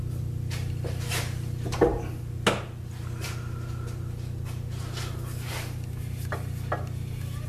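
Several clicks and clinks of metal on metal, the two loudest knocks about two and two and a half seconds in, over a steady electric hum.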